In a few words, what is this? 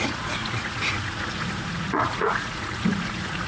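simmering sauce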